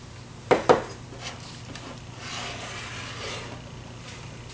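Small board-game pieces knocking on the game board, two sharp clicks in quick succession about a second in, followed by soft rubbing and sliding as a piece is moved along the track.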